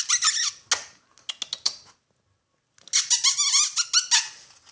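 A squeaky dog toy squeezed in quick runs of high squeaks: a run at the start, a few short squeaks from about a half to one and a half seconds in, a longer run from about two and a half to four seconds in, and another at the very end.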